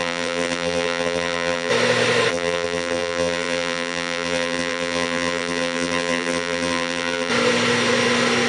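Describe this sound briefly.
X2 mini mill running steadily as its 1/8-inch high-speed-steel end mill, spinning at about 1000 RPM, cuts a slot in half-inch UHMW plastic, with an even whine over the machine noise.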